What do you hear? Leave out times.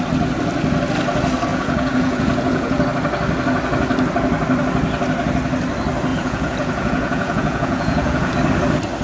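A general cargo ship's diesel engine running with a steady drone as the ship passes, over a low rumble.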